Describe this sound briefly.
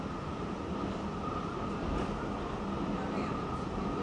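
Stockholm metro train running between stations: a steady rumble of wheels on rail with a constant whine, broken by a few sharp clicks.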